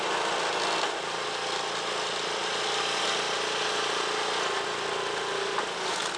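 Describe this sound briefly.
Hydraulic log splitter running steadily, its motor and pump holding one even tone, while logs crack apart on the splitting wedge.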